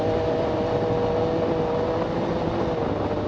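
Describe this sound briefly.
Can-Am Maverick X3 DS side-by-side's turbocharged Rotax three-cylinder engine running hard through a Yoshimura exhaust with the catalytic converter deleted, over a steady rush of road noise.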